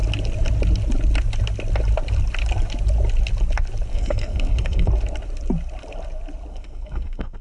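Underwater sound from a camera held just below the surface: a steady low rumble of moving water with many scattered sharp clicks and crackles, fading out at the end.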